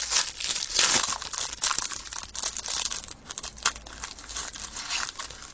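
Trading card pack wrappers crinkling and tearing as 2015 Panini Americana packs are opened and handled, a run of irregular crackles.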